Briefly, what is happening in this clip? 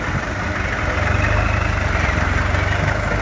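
Light dump truck's diesel engine running as the truck manoeuvres slowly over rough ground, with a few sharp clanks.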